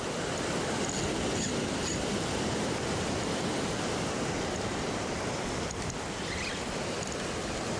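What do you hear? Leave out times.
Sea surf breaking and washing over a rocky shore: a loud, steady rush of water.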